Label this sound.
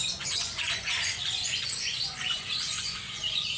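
bulbul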